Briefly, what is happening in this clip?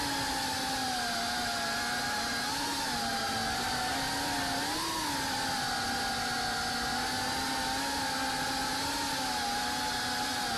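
GEPRC FPV drone's brushless motors and propellers whining loudly, heard close up from the onboard camera.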